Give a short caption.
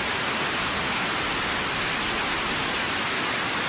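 A loud, steady hiss like radio static, even across all pitches. It starts and cuts off abruptly, with no separate splashes or impacts in it.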